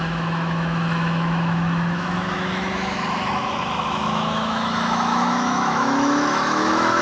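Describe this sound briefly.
Pickup truck engine held at high, steady revs while the rear tyres spin in a smoky burnout, with a hiss of tyre spin underneath.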